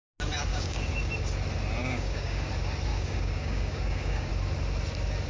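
Silence, then under half a second in a boat's engine starts to be heard running steadily with a deep low rumble, with faint voices in the background.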